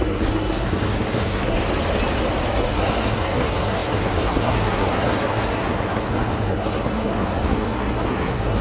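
Steady rushing outdoor noise, with three faint high chirps about six and a half seconds in.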